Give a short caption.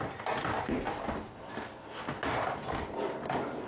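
Baby swing being shoved and tipped about by a toddler on a wooden floor: irregular knocks, clacks and rattles of its frame.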